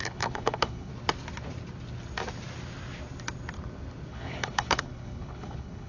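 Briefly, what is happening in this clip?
Paper wrapping of a Foley catheter kit crinkling and crackling as it is unfolded by hand to lay out a sterile field, in several short spells of sharp crackles, over a steady low hum.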